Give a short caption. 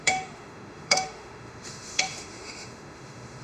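Metal ladle stirring and fluffing cooked mutton biryani in an aluminium pot, with about ten sharp clinks of the ladle against the pot's side.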